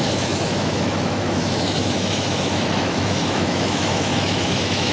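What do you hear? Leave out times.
Garden hose nozzle spraying water through a dirty rooftop air conditioner's condenser coil to wash the dirt out: a steady hiss of spray and splashing water. A steady low hum runs underneath.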